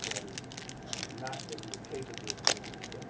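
Plastic wrapper of a baseball card pack crinkling and tearing as it is ripped open by hand, a quick run of crackles throughout.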